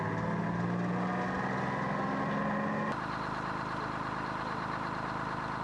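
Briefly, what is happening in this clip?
Vintage tram running along the line, heard from on board as a steady motor hum with running noise.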